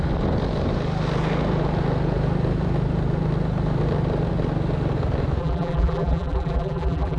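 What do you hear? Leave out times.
A vehicle engine running steadily, held at an even pitch.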